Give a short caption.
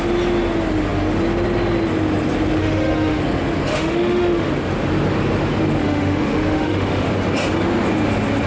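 Heavy trucks' diesel engines labouring around a steep hairpin bend, their pitch rising and falling as they take the turn.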